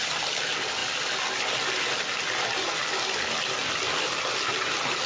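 Bathtub faucet running, a steady stream of water pouring and splashing into the tub.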